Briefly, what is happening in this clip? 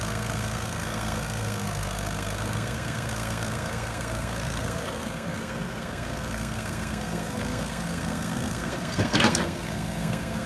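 Diesel engine of a Caterpillar excavator running steadily while it digs and loads earth into a dump truck.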